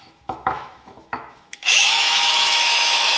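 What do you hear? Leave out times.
A few handling knocks.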